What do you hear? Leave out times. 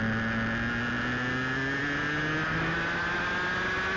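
A 125cc two-stroke TAG racing kart engine at race speed, heard close up on the kart.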